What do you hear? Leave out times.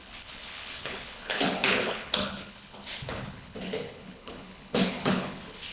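Handling sounds on a bench: rustles and knocks.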